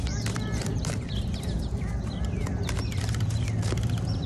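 A deck of cards being shuffled by hand, giving a run of quick, irregular clicks and taps, with a bird chirping now and then.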